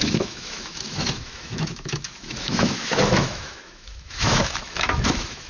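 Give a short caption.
Dry leaf litter crunching and rustling underfoot, mixed with irregular scrapes and knocks of corrugated tin sheets and old boards being lifted and handled with a snake hook.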